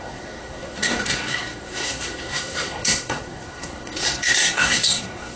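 Steel pipe wrench gripping and twisting the red-hot jaws of forged flat-bar tongs against a steel anvil: clusters of metal-on-metal clinks and scrapes, loudest about four and a half seconds in, as the jaws are bent into line.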